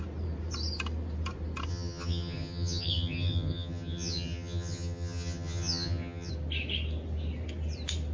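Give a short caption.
Light clicks and knocks of bamboo pieces being handled.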